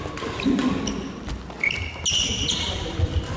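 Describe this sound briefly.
Badminton doubles rally: sneakers squeaking briefly on the wooden gym floor and racket strikes on the shuttlecock.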